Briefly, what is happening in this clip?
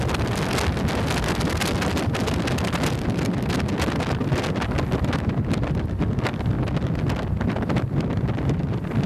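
Wind rushing over the microphone of a camera on a moving Yamaha motorcycle, with engine and road noise underneath.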